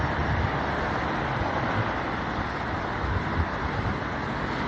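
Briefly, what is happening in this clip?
Steady road traffic noise: a continuous wash of cars passing on busy roads.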